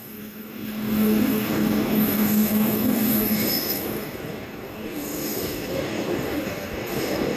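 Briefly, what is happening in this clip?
An Indian Railways passenger train passing a level crossing.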